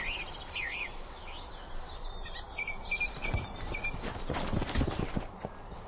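A football kicked once with a sharp thud about three seconds in, followed a second later by a few softer knocks. Birds chirp in a steady outdoor hiss.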